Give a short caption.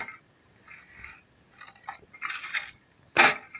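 Manual hand plough with metal tines and wooden handles being worked through dry soil: irregular sharp knocks and clinks from the tines and frame, with crunching of soil clods breaking up between them.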